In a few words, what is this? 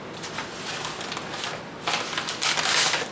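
paper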